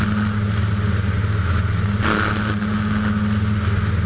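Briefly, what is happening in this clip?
A light aircraft's 100 hp Rotax four-cylinder engine and propeller running steadily at climb power, a constant drone heard from a camera on the wing.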